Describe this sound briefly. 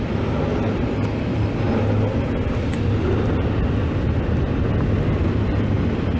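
Freight train of double-stack container cars rolling steadily past a road crossing: a continuous rumble of wheels on rail, mixed with road traffic.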